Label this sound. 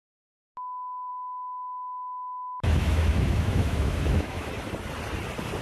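rain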